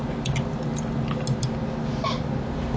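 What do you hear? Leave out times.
Scattered soft clicks of a computer mouse.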